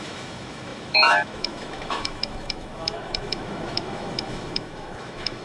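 A short, bright multi-note chime from a smartphone about a second in, the loudest sound here, followed by about a dozen light, irregularly spaced keyboard click sounds as a message is typed on the phone's touchscreen.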